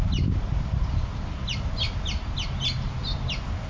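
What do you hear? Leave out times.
Small songbirds chirping out of sight.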